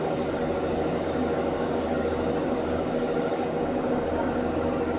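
Steady mechanical hum with a low drone, from a universal testing machine's drive running as its crosshead presses down on a barbell bar during a load test.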